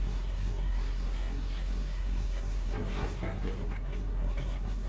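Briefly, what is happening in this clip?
Cat 313FL excavator's diesel engine running steadily under hydraulic load, heard from the cab. A few short scrapes and knocks come through as the grading bucket works the gravel.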